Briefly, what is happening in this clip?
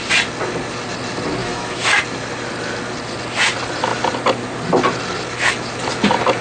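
Putty knife scraping paste off a hand-held board and spreading it over a concrete foundation crack: a series of short, irregular scrapes.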